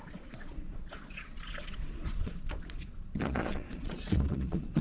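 Scattered knocks, clicks and handling noises in a small aluminium boat, the sharpest few near the end, over a low rumble and a steady high-pitched tone.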